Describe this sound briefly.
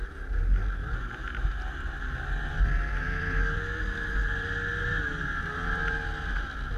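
Snowmobile engine running, its revs rising and falling again and again as it is ridden through deep snow.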